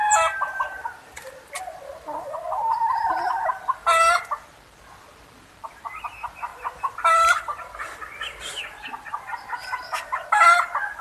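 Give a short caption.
Chickens clucking faintly in quick runs of short calls, with a few louder single calls.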